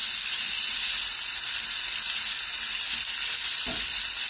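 Diced onion sizzling steadily as it fries in fat in a non-stick wok, stirred now and then with a silicone spatula. A single soft knock sounds near the end.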